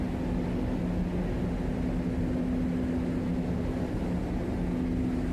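Steady drone of the Sunflower ferry's machinery on its open deck: a constant low hum over a rough, even rumble that does not change.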